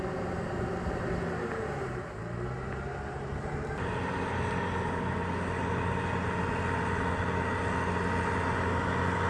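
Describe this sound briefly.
Kubota M6040 SU tractor's four-cylinder diesel engine running steadily as it works a flooded rice paddy, growing slightly louder as it comes nearer.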